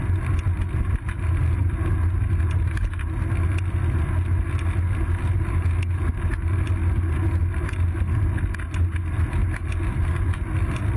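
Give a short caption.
Steady low rumble of wind and road vibration from a bicycle being ridden, picked up by a GoPro Hero 2 in its housing on the seat post, with many small knocks from bumps in the road surface.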